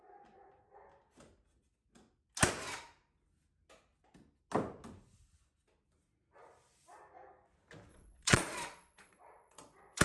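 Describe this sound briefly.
Framing nailer firing nails into timber wall studs: about eight sharp shots at irregular intervals, with quieter handling noise between them.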